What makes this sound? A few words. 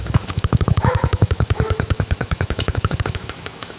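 tapping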